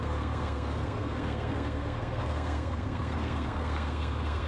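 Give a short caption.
Farmall M-TA tractor's four-cylinder engine running steadily, turning the PTO shaft of a chopper box as it unloads chopped corn stalks.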